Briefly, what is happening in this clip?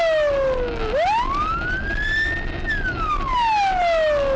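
Police car siren wailing in a slow cycle, heard from inside the pursuing patrol car.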